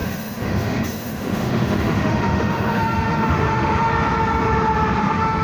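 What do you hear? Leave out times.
Loaded coal hopper cars rolling past close by, a steady rumble of wheels on rail with clicking at the rail joints.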